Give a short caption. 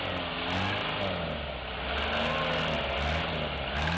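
Toyota Land Cruiser engine revving up and down over and over as the 4x4 works through deep mud.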